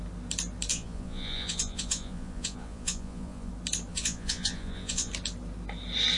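Scattered sharp clicks of a computer mouse and keyboard, several in quick pairs or clusters, over a faint steady low electrical hum.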